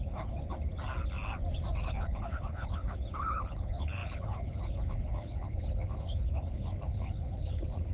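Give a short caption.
A large flamingo flock honking and chattering: a continuous, overlapping mass of short goose-like calls with no pause.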